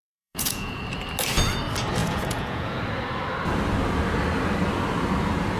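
Silence for under a second, then a couple of sharp clicks and a brief high whine, followed by the steady rushing noise of a jet engine that grows louder about three and a half seconds in.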